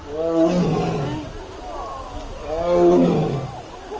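Siberian tiger giving two roaring calls, each about a second long, the second one louder.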